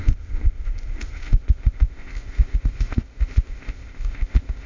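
Dry sticks and brush in a driftwood pile crackling and snapping as they are pulled apart by hand, in irregular sharp snaps over a steady low rumble.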